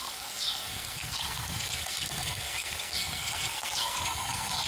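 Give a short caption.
Radio-controlled crawler loader driving over sand.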